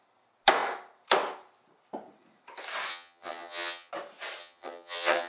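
Wooden mallet striking a froe twice, driving it into a Western red cedar block, followed by the cedar crackling and tearing in a string of short bursts as the froe is levered to split off a shake.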